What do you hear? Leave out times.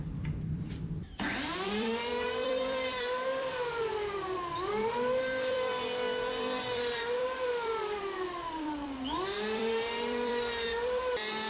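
A few faint clicks.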